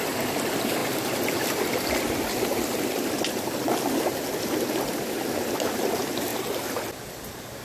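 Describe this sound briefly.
Creek water rushing over rocks, a steady wash whose loudness and tone shift abruptly several times.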